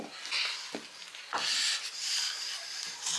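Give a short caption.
Flat wooden paddle stirring and beating thick millet dhido in a two-handled iron pan.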